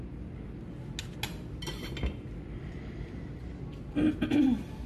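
Kitchen handling noise while a frosted cake tier on a cardboard cake board is set onto another tier: a few light clicks and knocks, then a louder, longer clatter about four seconds in.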